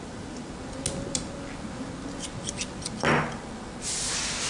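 Small CNC aluminium RC crawler rims and rim rings being handled: a few light metallic clicks and taps, a louder clink about three seconds in, then a soft hiss near the end.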